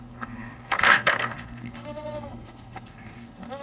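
A Boer goat bleating twice, each call a short rise and fall in pitch. A brief rustling noise comes about a second in.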